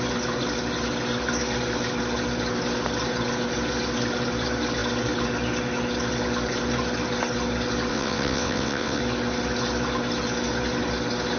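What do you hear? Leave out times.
Aquarium equipment running: water trickling steadily under a constant low hum, with no change throughout.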